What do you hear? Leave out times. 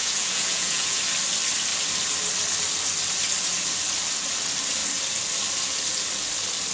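Marinated chicken pieces deep-frying in hot oil, a dense steady sizzle that starts abruptly as the pieces go into the oil and eases slowly over the following half minute.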